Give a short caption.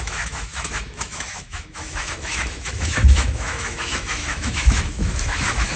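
English bulldog puppy breathing noisily and snuffling as she moves about, with a few dull low thumps.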